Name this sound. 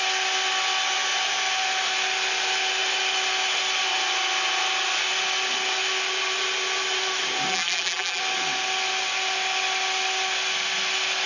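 CNC spindle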